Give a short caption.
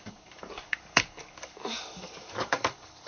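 Irregular soft knocks and clicks of plastic jugs and tubing being handled, as a pump's suction hose is moved from an empty RV antifreeze jug into a full one.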